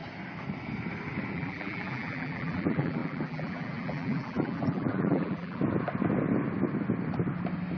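Wind buffeting a phone microphone in uneven gusts, heaviest around the middle, with a steady low hum coming in during the second half.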